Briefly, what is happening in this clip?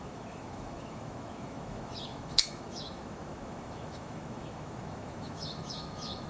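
Three sharp clicks from a flipper folding knife with titanium liners as its blade snaps into position.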